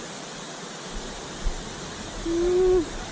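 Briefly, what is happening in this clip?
Waterfall pouring with a strong current, a steady rushing hiss.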